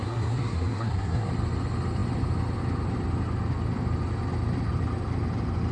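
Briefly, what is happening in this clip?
Diesel freight locomotive idling: a steady low engine hum with a faint high whine above it.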